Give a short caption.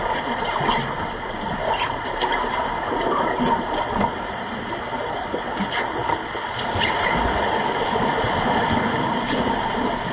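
Underwater noise of a swimming pool heard through a submerged camera during underwater rugby: steady rushing and gurgling of water and air bubbles stirred by players' fins and bodies, with a few muffled knocks.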